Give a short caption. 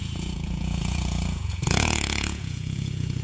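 Motocross dirt bike engines revving as the bikes ride the track.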